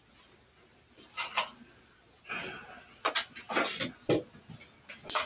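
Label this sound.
handled objects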